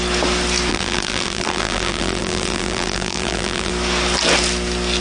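A few light knocks and clicks from a butchering knife and meat on a plastic cutting board as a venison hind quarter is cut apart, one about one and a half seconds in and a few more near the end. A steady low hum runs underneath.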